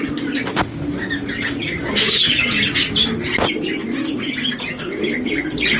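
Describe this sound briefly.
A flock of white ringneck doves cooing in a continuous low, wavering chorus.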